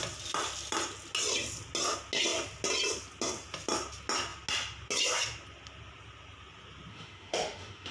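A steel spoon scraping dry-roasted whole spices out of a metal pan into a steel mixer jar: quick repeated scrapes and knocks, about two or three a second, stopping after about five seconds. A single knock comes near the end.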